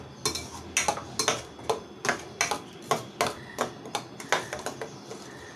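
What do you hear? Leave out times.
A spatula stirring ground onion paste frying in hot oil in a stainless steel kadai.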